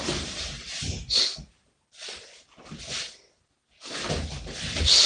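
Rustling and thuds in three bursts, each a second or more long and the last the loudest: a padded jacket hanging on a wardrobe door being grabbed, yanked and hit.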